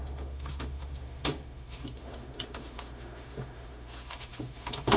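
Small clicks and light taps of a laptop motherboard being lifted and worked loose from its plastic bottom chassis, with one sharp click about one and a half seconds in and another just after five seconds.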